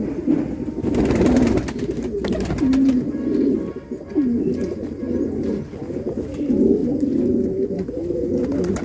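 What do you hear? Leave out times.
A flock of domestic fancy pigeons cooing continuously in overlapping low warbles, broken several times by brief loud rustling bursts.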